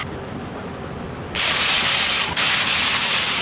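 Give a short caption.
Angle grinder grinding steel in three runs.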